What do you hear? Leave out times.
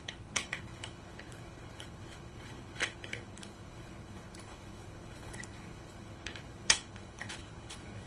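Small screwdriver taking the screws out of a laptop hard drive's metal caddy: scattered light metallic clicks and ticks, irregular, with a few sharper clicks.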